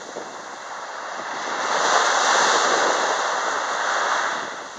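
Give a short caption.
Small sea waves breaking and washing up over sand at the water's edge.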